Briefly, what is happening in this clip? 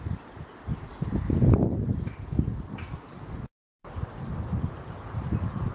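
Crickets chirping.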